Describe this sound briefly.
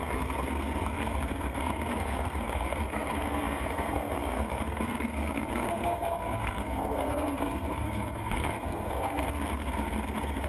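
TANA Shark 440DT waste shredder running steadily under load, its engine and cutter rotor grinding and tearing a hopper full of used tires.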